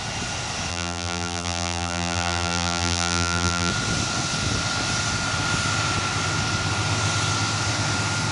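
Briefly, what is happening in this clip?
Boeing 747-400's four Rolls-Royce RB211 turbofans at taxi power: a steady jet whine and roar.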